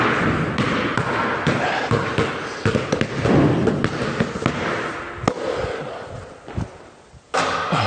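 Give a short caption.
Basketballs bouncing on a concrete floor as they are dribbled and shot, a run of irregular sharp thuds, each with a long echo off the bare steel walls of a large empty barn.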